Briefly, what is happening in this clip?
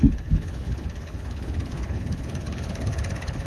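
Forklift engine running with a steady low rumble.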